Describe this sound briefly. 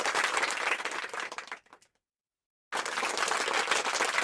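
Large crowd applauding with dense, steady clapping, in three separate takes that each fade out.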